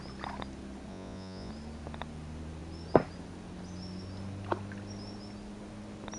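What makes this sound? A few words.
boat engine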